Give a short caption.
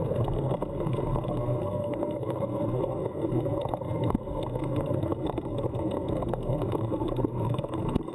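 Adventure motorcycle riding along a gravel road: a steady mix of engine and road noise, even in pace with no marked revving or gear changes.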